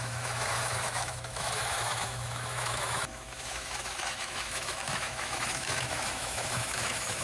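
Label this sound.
pressure washer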